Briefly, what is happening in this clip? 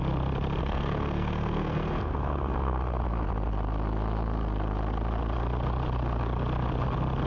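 Racing kart engine heard from the driver's seat at racing speed, its pitch rising on the straights and falling as it slows for corners.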